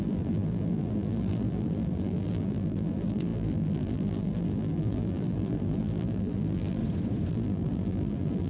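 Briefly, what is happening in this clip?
Airliner noise during takeoff: a steady, loud, low rumble of engines and rushing air that holds an even level throughout.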